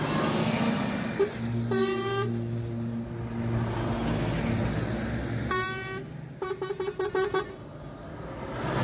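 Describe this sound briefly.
Trucks in a convoy driving past close by and sounding their air horns: a short blast.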